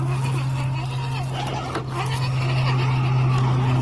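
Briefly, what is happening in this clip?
Two 1/10-scale RC rock crawlers, an Axial SCX10 II Deadbolt and an Injora SCX10 II clone, crawling over rock: their electric motors and geared drivetrains whine under a steady low hum.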